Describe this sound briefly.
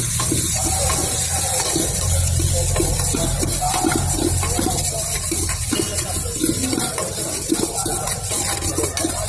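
Bhel puri mix being stirred and tossed with a spoon in a steel pot.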